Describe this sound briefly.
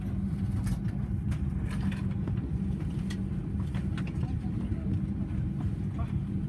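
Cabin noise of a Boeing 737-800 taxiing, heard from inside: its CFM56-7B engines running at idle as a steady low rumble with a steady hum. Scattered light clicks and rattles run through it.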